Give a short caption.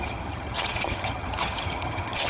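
Footsteps walking through dry fallen leaves: an irregular series of rustling steps.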